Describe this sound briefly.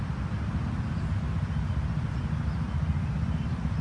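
Wind buffeting the microphone in a steady low rumble.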